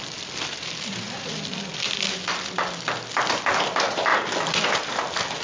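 Metallic foil gift wrap crinkling and rustling as it is pulled off a framed poster: a run of irregular sharp crackles starting about two seconds in.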